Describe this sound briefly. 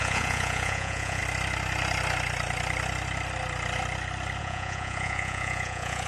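Eicher 380 tractor's diesel engine running steadily under load as it pulls a tine cultivator through dry soil. It grows fainter as the tractor moves away.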